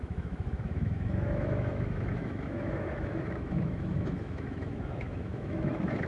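Small farm tractor engine chugging with a regular beat as it pulls a loaded cart of sacks along a dirt track.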